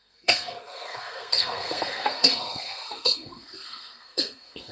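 Metal spatula stirring marinated mutton and sliced onions in a kadhai, scraping along the pan with sharp clinks against its metal about once a second. The scraping is strongest for the first couple of seconds and fades as the clinks go on.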